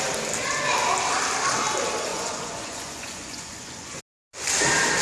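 Swimming-pool water churning and splashing as a child surfaces and swims after jumping in, the noise slowly fading. The sound cuts out briefly a little after four seconds, then splashing from swimming strokes resumes.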